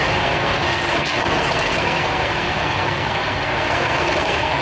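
Passenger train hauled by English Electric diesel locomotives pulling away: a steady rumble of the engines and wheels on the rails, easing off slightly, with a short sharper noise about a second in.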